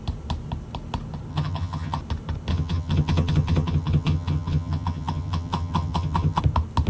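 Plastic scoop digging and scraping in a tub of energy-drink powder: a quick run of small clicks and scratches, about five a second, over a low rustle of handling.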